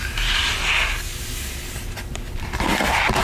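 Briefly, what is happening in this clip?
A hand brushes over the cardboard page of a children's board book.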